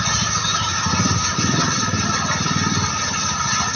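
A small engine running off-screen, a low rapid pulsing that swells and fades a few times.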